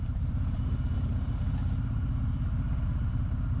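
Harley-Davidson Road King's V-twin engine running steadily while the motorcycle cruises, a low, even engine note with no change in speed.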